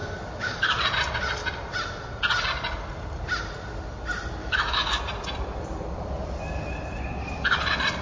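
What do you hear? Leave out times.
Small songbirds chirping and singing softly in quick, high notes. After a brief gap, turkeys gobble loudly several times.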